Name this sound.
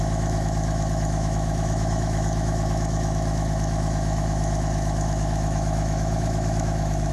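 truck engine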